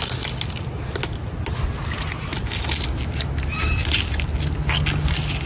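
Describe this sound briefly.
A large tortoise biting and chewing a prickly pear cactus pad.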